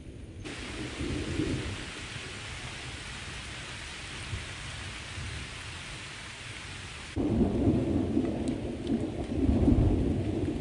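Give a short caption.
Rain falling with low rolling thunder.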